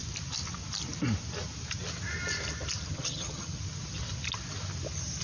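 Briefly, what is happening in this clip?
Close-up crunchy chewing of a bite of crispy rice-flour pancake (bánh xèo) wrapped in fresh leafy greens.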